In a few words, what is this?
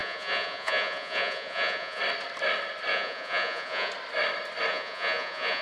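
model locomotive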